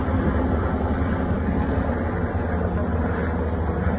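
Military helicopter flying overhead: a loud, steady rumble of rotor and engine noise.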